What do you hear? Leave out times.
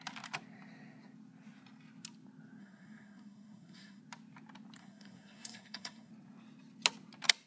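Buttons on a wall thermostat's keypad being pressed to shut off the air conditioning: scattered sharp plastic clicks.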